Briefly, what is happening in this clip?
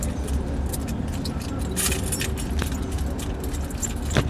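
A bunch of keys jangling and clinking, with many small handling clicks, as the ignition key is sought in a Robinson R22 cockpit before engine start.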